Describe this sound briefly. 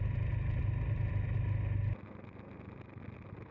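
Ducati 1098S's L-twin engine running at a steady cruising pace under the rider, heard from a bike-mounted camera.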